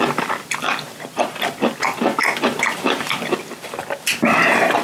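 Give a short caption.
A person biting and chewing food close to the microphone.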